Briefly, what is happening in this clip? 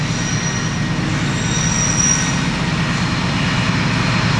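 Pacific National NR-class diesel locomotives hauling a long container train past: a steady engine rumble that grows louder as the train nears.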